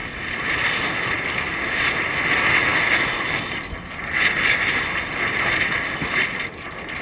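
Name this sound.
bow wave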